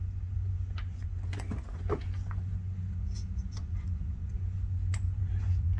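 Scattered light metallic clicks and taps from a big-block Mopar camshaft and a dial indicator being handled on the inspection stand during a runout check, with a sharper click right at the start. A steady low hum runs underneath.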